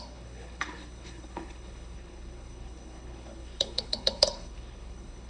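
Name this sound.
measuring spoon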